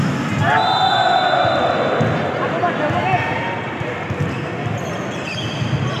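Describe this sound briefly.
Volleyball being hit and bouncing on a hardwood gym floor, with players and spectators talking and shouting, all echoing in a large sports hall.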